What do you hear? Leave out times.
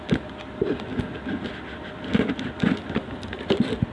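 Folding knife blade cutting along the seams of a small cardboard box: irregular scratchy scrapes and clicks of steel on cardboard, with the box being handled.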